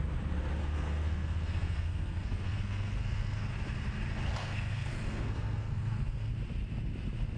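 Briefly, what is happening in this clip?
Freight train boxcars rolling past: a steady low rumble of steel wheels on the rails.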